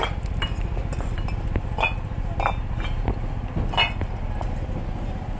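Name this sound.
bricks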